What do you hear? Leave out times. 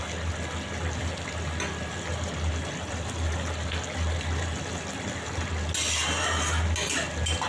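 Bata fish curry simmering and bubbling in a pan.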